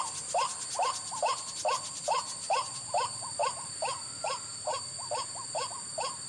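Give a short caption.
White-breasted waterhen calls played from a bird-trapping lure speaker.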